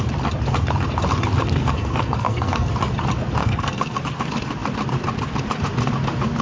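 Horse's hooves clip-clopping on an asphalt street as it pulls a kalesa, a horse-drawn carriage, in a quick, even beat. A low rumble lies underneath and eases about four seconds in.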